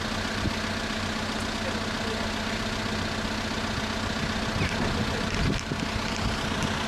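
Diesel engine idling steadily with a low hum, with a few short knocks and rattles about five to six seconds in.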